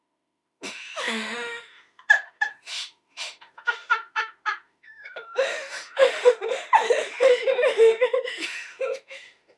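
Two women laughing: a burst about a second in, then short giggles, breaking into long, continuous laughter from about halfway through.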